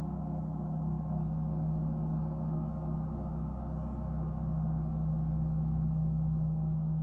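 Large gong played continuously with soft mallets, building a steady sustained drone with a strong low hum and many shimmering overtones, with no single strike standing out; it swells slightly about four and a half seconds in.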